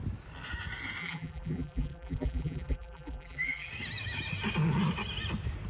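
A horse whinnying: a short call about half a second in, then a longer, wavering whinny from about three and a half seconds in. Under it, the soft hoofbeats of a horse trotting on sand arena footing.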